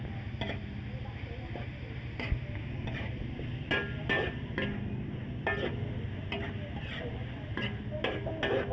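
Metal spatula scraping and clinking against a metal wok as diced meat is stirred, over a faint sizzle of frying. The clinks come irregularly and are loudest about halfway through.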